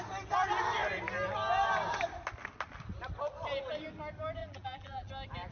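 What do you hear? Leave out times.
Several people's voices calling out and chattering, too unclear to make out, with a few sharp knocks scattered through.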